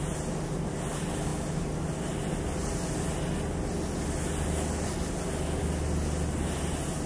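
Building ventilation fans running: a steady rushing noise over a low, even hum.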